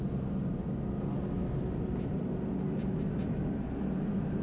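Charter fishing boat running at speed: a loud, steady engine drone with rushing wind and water noise over it.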